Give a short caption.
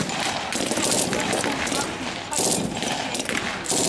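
Irregular rifle fire from several firing positions, shots coming singly and in quick bursts throughout.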